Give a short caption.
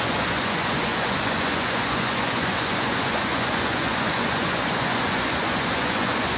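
Steady rushing of a small rocky stream, an even hiss of water that does not change.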